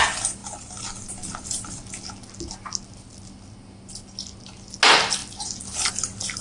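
Wire whisk stirring flour batter in a steel bowl, with small scattered scrapes and taps against the metal, while water is poured in from a cup; a loud splash-like hit comes about four and a half seconds in.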